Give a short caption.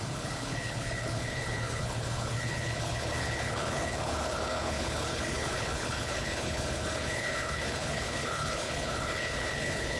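Steady hum and high whine of a motor yacht's onboard machinery.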